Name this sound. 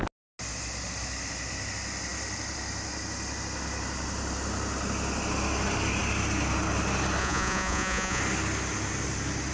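motorcycle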